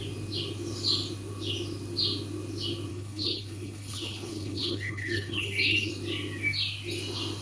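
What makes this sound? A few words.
bird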